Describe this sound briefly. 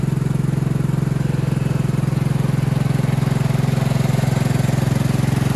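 Lawn tractor's engine running steadily as the tractor drives over ice on tires studded with self-tapping screws.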